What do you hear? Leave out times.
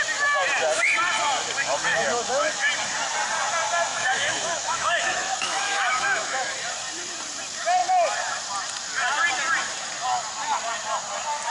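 Distant, overlapping voices of players and spectators calling and shouting across an open rugby pitch, none of it clear enough to make out, over a steady high hiss.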